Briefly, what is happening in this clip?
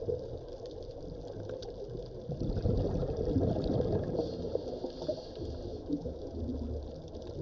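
Scuba diver breathing through a regulator, heard underwater.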